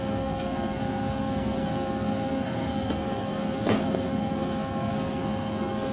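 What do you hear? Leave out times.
Steady electrical hum of a powered-up Haas SL-20 CNC lathe, holding several steady tones.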